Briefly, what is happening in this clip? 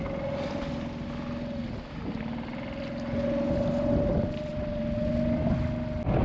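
Outboard motor pushing an inflatable boat across a lake at steady speed, with wind and water noise over its running hum.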